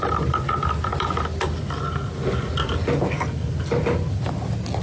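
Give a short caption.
A spoon stirring alum powder into hot water in a glass jar, with scattered light clinks and scrapes against the glass.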